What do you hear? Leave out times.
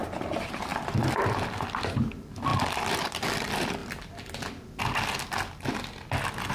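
Plastic bags crinkling and a cardboard phone box being handled while accessories are unpacked, with irregular sharp taps as the box parts and bagged items are set down on a table.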